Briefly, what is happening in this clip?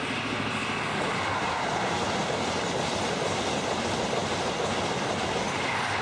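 Express passenger train running through a station at speed.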